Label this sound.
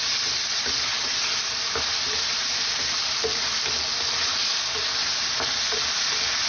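frying food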